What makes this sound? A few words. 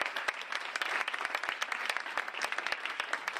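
audience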